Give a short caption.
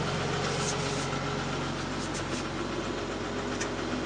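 New Holland TM120 tractor's diesel engine running steadily at idle, heard from inside the cab.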